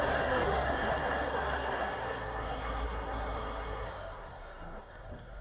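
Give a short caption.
Everun ER1500F compact wheel loader's diesel engine running as the loader pushes heavy wet snow with its plow blade.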